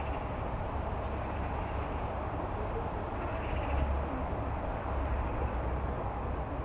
Dablice cemetary
magpies in the high trees of the cemetary in Dablice disctric, 27 December 2009
Prague-Ďáblice, Czech Republic